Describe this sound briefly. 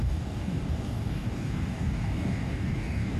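Steady street noise.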